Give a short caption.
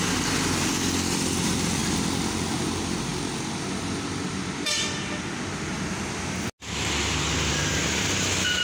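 Diesel trucks and traffic passing on an uphill road, with steady engine and tyre noise.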